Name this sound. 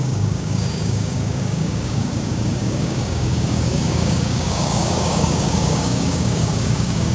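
vehicle engine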